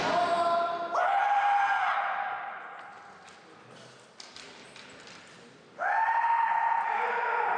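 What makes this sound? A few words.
kendo bout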